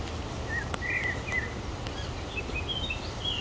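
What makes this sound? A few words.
bird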